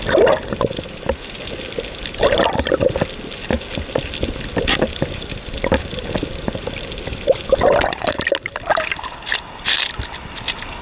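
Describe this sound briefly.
Muffled underwater gurgling and sloshing at a submerged camera.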